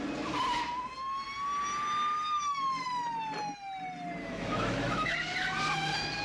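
Police car siren wailing, rising slowly for about two seconds and then falling, over car engines running in a chase.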